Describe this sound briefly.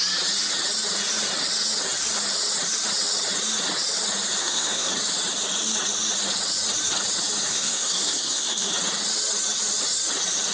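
Ego battery-powered multi-tool with a string trimmer attachment running steadily, its nylon line whipping through thick kikuyu grass. It makes a high, hissing whine that wavers slightly in pitch, with a few sharp ticks from debris.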